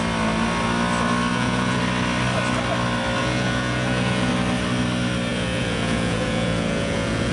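ATV engine running steadily at high revs while the quad is stuck in deep mud, its wheels spinning as people push it free.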